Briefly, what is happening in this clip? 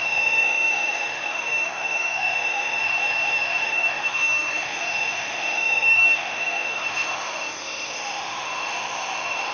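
Handheld hair dryer running, blowing air over wet acrylic pour paint.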